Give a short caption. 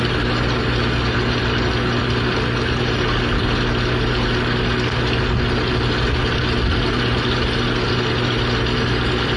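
A motor running at a steady speed: a constant low, even-pitched hum.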